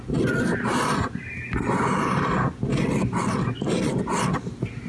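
A scratch-off lottery ticket being scratched: a series of short scraping strokes with brief pauses as the coating is rubbed off the play area.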